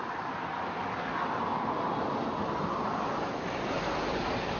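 Steady rushing noise of road traffic passing, a little louder from about one and a half seconds in.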